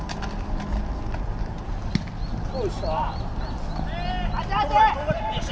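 A single sharp thud of an American football being punted, about two seconds in, over steady open-air background noise, followed by players' shouts and calls.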